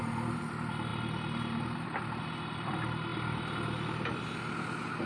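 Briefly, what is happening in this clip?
JCB 3DX backhoe loader's diesel engine running steadily as the backhoe digs.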